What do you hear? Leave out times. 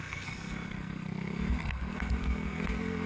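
Motocross bike engine heard from on board while riding a dirt track.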